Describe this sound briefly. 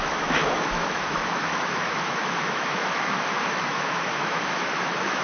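River current rushing steadily over a shallow riffle, an even watery hiss.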